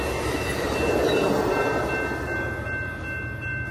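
Passenger train of bilevel coaches rushing past at speed: the rumble and rush of wheels on rail swells about a second in, then fades as the last cars go by.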